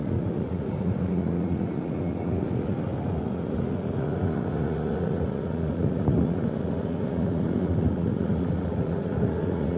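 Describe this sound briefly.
Kawasaki Ninja 150 RR two-stroke single-cylinder engine running at road speed, its pitch climbing and dropping again and again as the rider opens the throttle and shifts gears, over a steady rush of wind and road noise.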